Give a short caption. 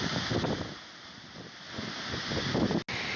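Waterfall rushing steadily down a narrow rocky chute, a loud even roar of falling water.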